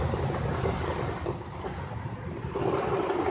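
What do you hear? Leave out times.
Popcorn coating machine running: a steady mechanical rumble from the rotating stainless-steel kettle, with coated popcorn tumbling in the drum and pouring out.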